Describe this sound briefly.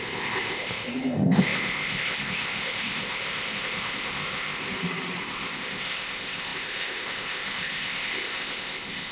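Laser cutting machine cutting a metal round tube: a steady hiss of gas at the cutting nozzle, with faint low motor tones underneath.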